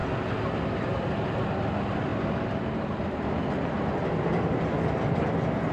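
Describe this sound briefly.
New Holland combine harvester running: a loud, steady din of its engine and threshing machinery.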